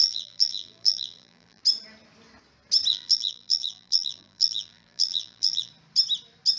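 Caged male crimson sunbird (sepah raja) calling in a series of short, sharp, high chirps. A few come early with gaps, then a steady run of about three a second fills the second half.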